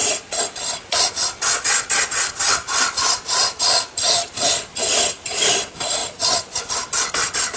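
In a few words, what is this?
wood scraping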